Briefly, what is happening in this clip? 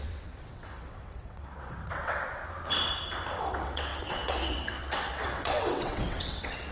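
Table tennis rallies: the ball clicks off paddles and the table in quick succession. Short high squeaks of shoes on the floor come in between.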